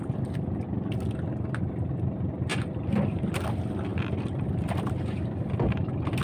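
Outrigger fishing boat's engine running steadily at low revs, with a few knocks on the wooden hull, the loudest about five and a half seconds in.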